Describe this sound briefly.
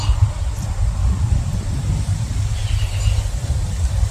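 A single shot from a barebow recurve (Gillo GT riser, Win & Win NS-G limbs).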